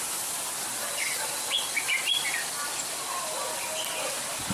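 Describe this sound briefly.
Red-whiskered bulbuls calling: short chirps and warbled phrases come and go throughout.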